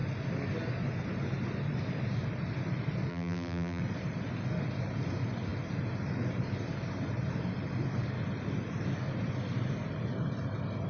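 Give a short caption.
Steady rushing, splashing noise of water bubbling up from a small pot-shaped fountain into an ornamental pond.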